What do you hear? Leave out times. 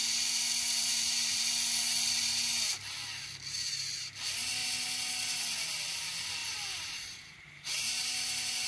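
Hobby servo converted to a continuous-rotation winch servo, its small motor and gear train whirring with a steady whine as it drives a timing belt along the rail.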